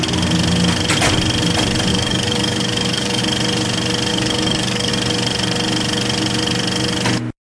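Film projector running: steady mechanical running with a fast rattle and a constant high whine, a click about a second in, stopping abruptly near the end.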